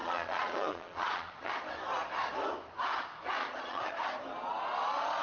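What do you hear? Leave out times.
A swimming and diving team in a huddle shouting a cheer together.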